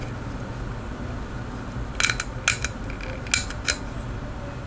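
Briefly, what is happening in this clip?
Small textured-plastic Gerber diamond-and-ceramic pocket knife sharpener handled and turned over, its casing giving about a dozen sharp clicks and taps in two clusters, over a steady low hum.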